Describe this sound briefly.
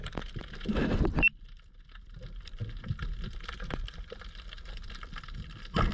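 Underwater action-camera audio during a spearfishing freedive.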